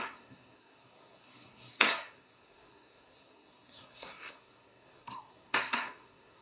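Kitchen knife slicing a lime on a plastic cutting board: a few short, separate cutting strokes through the rind and flesh.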